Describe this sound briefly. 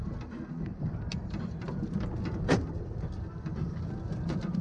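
Steady low rumble of river water and wind around a drift boat, with scattered sharp knocks and clicks as a landing net is handled aboard.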